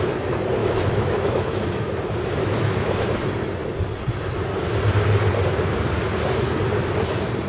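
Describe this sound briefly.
A diesel freight locomotive's horn sounds as it approaches and passes.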